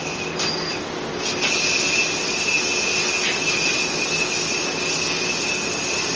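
Bounty Hunter yoyo spinning on its string with a steady high whir. The whir breaks off briefly about half a second in and comes back louder after a click, as the yoyo is caught and thrown again.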